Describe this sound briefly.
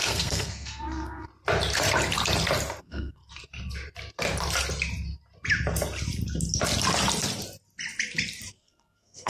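Young ducks splashing and paddling in a plastic tub of water.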